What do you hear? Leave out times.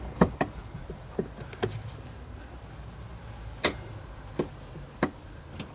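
Sparse, irregular light clicks and taps, about a dozen: an accelerator cable being pulled through its hole in the car's bulkhead, the cable and its sheath knocking and rubbing against the metal as it is handled.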